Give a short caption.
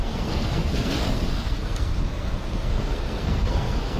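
Wind buffeting the microphone with a steady low rumble, over the wash of a choppy sea.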